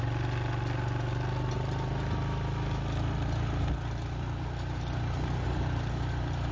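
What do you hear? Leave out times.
Honda Foreman 400 quad bike's single-cylinder 400 cc four-stroke engine running as the quad is ridden across grass, its note shifting a couple of times.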